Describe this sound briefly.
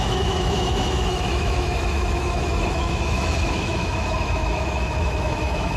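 Metro subway train running on the rails.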